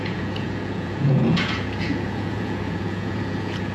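Mouth and hand noises of a man eating braised pork knuckle with his hands: faint wet clicks of chewing and handling the meat, and one brief louder low sound about a second in, over a steady low hum.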